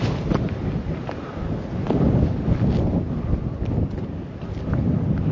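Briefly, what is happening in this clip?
Footsteps crunching and brushing through dry grass and scrub, with a few sharp clicks.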